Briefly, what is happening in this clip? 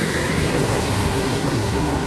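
Road traffic.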